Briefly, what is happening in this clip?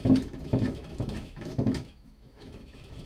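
Steel bar clamp being fitted across a glued-up board and its screw wound tight by its wooden handle: a run of small clicks, rattles and creaks.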